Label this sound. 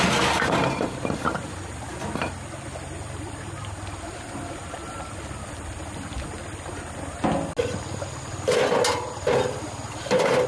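bricks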